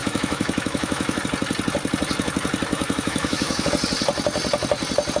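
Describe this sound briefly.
Engine of a mobile circular sawmill running steadily with a fast, even beat while its large circular blade rips timber into planks; a high hiss of the blade cutting wood comes and goes with the cuts.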